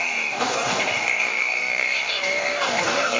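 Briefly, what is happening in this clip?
Men shouting and calling over the bullock carts of a rekla race.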